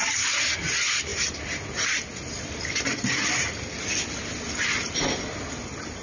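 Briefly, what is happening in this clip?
A plastic jerrycan being tipped and handled against a plastic bowl and a machine's tank: a run of irregular scrapes and rubs with a few light knocks.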